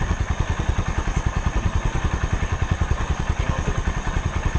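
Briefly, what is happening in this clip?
Small engine idling nearby, a fast, even, low chugging that does not change.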